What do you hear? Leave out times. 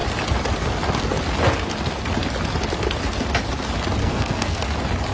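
Fishing boat's engine running steadily under a wash of sea spray and rushing water, with the odd sharp slap of tuna landing on the deck.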